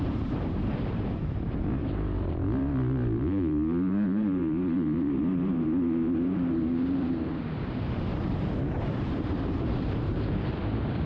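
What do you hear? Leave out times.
Motocross bike engine revving hard under riding load.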